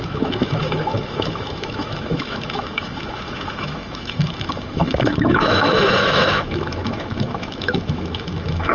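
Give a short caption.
Scuba diver breathing on a regulator, heard underwater.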